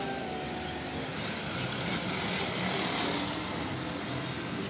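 Hino diesel tanker truck driving on a road: a steady engine note under the hiss of tyres and traffic.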